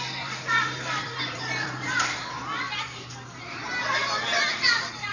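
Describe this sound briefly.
Many children's voices chattering and calling out over one another, the sound of a crowd of children at play.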